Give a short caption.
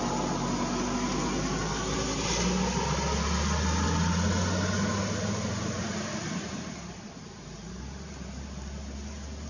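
Steady outdoor background noise with a motor vehicle running.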